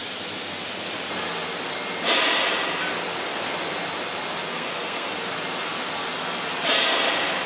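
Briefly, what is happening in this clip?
Metalwork on a sheet-steel cone.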